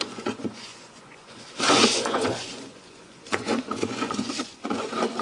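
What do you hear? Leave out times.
Sewer inspection camera's push cable being fed down a drain pipe: irregular clicks, knocks and scraping as the cable moves and the camera head travels along the line.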